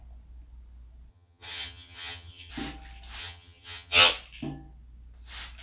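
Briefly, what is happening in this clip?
Fine-mist plastic trigger spray bottle squirting water onto orchid roots in a glass vase.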